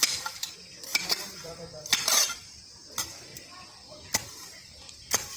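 A small pronged metal hand hoe chopping into soil, striking about once a second.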